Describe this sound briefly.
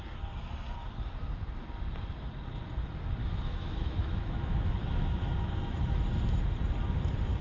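Wind buffeting the microphone of a camera on a downhill mountain bike, together with the rumble of the bike rolling over rough, wet trail.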